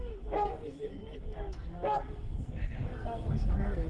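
Dogs barking: two sharp barks about a second and a half apart.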